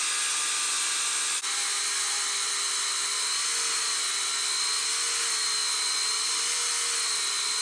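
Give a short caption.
Portland 14-inch corded electric chainsaw running and cutting into a wood block, a steady motor whine whose pitch wavers as the chain meets the wood.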